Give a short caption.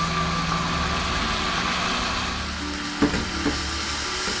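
Spaghetti with shredded cabbage and carrot sizzling as it is stir-fried in a non-stick wok, with the scrape and tap of a spatula tossing the noodles.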